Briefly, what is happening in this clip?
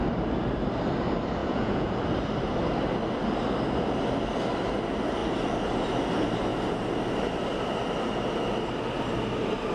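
New York City Subway L train moving through the underground station: a steady heavy rumble of wheels on rail.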